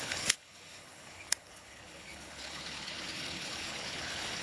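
Miniature ride-on passenger train running away along its narrow-gauge track, a steady low engine rumble, with two sharp clicks about half a second and one and a half seconds in.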